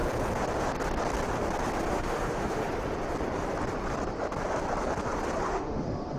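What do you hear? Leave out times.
Wind rushing over the microphone aboard a moving boat, over the steady noise of the boat's engine and water.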